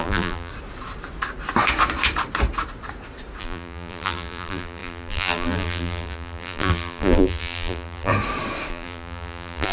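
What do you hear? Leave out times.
Painted wooden frame strips knocking together and a one-handed bar clamp clicking as it is squeezed onto the bundle.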